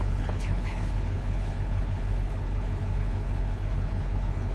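Steady low mechanical hum with a faint rumble underneath.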